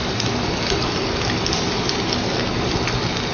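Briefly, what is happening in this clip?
Marinated chicken breasts sizzling in hot oil in a grill pan: a steady frying hiss with occasional small pops.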